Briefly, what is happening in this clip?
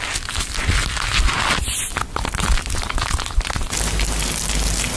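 Hands scrubbing a cat's wet, lathered fur, making wet squelching and many small clicks of foam.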